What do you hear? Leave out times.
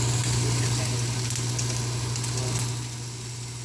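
Thin slices of pork belly sizzling in a non-stick frying pan, a steady hiss with a few sharp fat pops.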